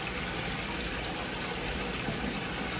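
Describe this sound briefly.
Aquarium filter pump running, with the steady rush and trickle of circulating water.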